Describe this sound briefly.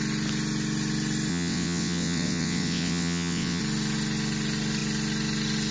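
Portable air compressor running steadily with a low hum, under the even hiss of a paint spray gun spraying.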